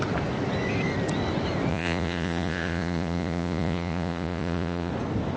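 Wind buffeting the microphone, a steady low rumble with hiss. Faint, high, wavering chirps come through during the first half.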